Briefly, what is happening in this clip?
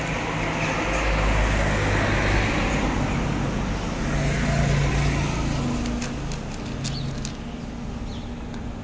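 A cat crunching dry kibble.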